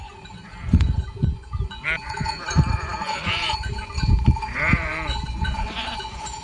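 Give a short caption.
Sheep and goats of a flock bleating, several separate calls one after another, over low rumbling noise.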